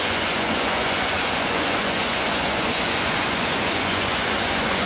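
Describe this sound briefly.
Freight train of tank wagons, hauled by a DB class 185 electric locomotive, rolling past at close range: a steady, loud noise of steel wheels running on the rails.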